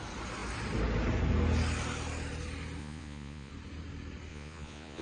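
Motor vehicle passing on the road: engine rumble swelling about a second in, then fading away over the next few seconds.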